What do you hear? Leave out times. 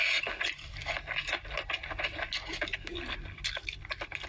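Close-up eating sounds of spicy hotpot with instant noodles: wet chewing and slurping of noodles.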